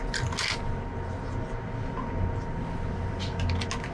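Light clicks and clatters of hard plastic letter shapes being set down on a shredder's steel blades. A few sharp clicks come in the first second and another quick run of clicks near the end, over a faint low hum.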